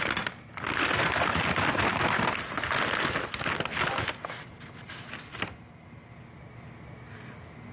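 Brown paper bag crinkling and rustling as a hand rummages inside it among flour and chicken pieces. It is loudest for a few seconds near the start and dies away about five and a half seconds in.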